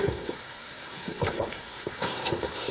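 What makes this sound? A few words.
spray can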